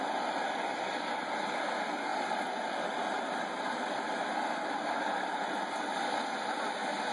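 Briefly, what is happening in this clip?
Steady, even roar from a taco stand's cooking station, where open gas flames heat an al pastor spit and a flat-top griddle.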